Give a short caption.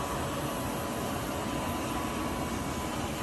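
Jet aircraft running on the ground, heard as a steady roar with several high, steady whining tones on top.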